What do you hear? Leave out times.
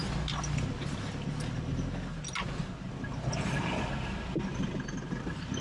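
Inside the cab of a Toyota Hilux moving slowly over a rough, rocky dirt track: a low, steady engine and road rumble, broken by many short, sharp knocks and rattles as the vehicle jolts over the stones.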